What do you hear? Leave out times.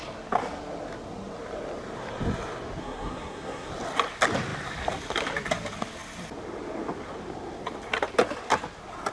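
Skateboard wheels rolling on asphalt, broken by many sharp clacks of the board popping and landing as tricks are tried over and over.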